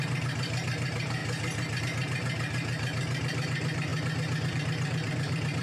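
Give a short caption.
An engine idling steadily at an even speed, with a rapid, regular beat and no change in pitch.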